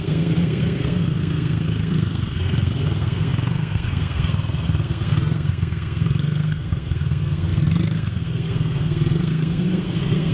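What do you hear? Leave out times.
Honda CRF50 mini dirt bike's small four-stroke single-cylinder engine running steadily as it is ridden around.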